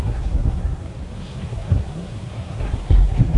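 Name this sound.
microphone rumble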